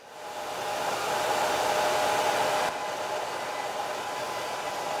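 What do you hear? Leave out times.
Revlon hand-held hair dryer running: a steady rush of air with a motor whine.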